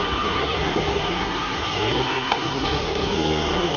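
Porsche 911 Turbo S twin-turbo flat-six running as the car drives slowly past in street traffic, with other vehicles idling around it. An intermittent high beep, like a reversing alarm, sounds over it.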